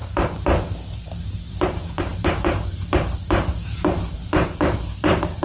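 Chalk writing on a blackboard: an irregular run of sharp taps and short scrapes, one for each stroke of the letters, about three or four a second.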